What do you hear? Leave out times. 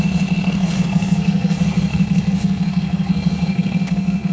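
Jeep Wrangler YJ engine running at low, steady revs as it crawls off-road over rough ground, with scattered light clicks and rattles.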